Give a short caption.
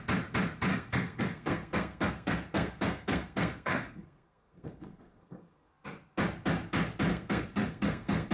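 Carpenter hammering.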